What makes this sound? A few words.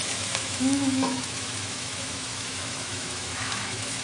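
cooking pot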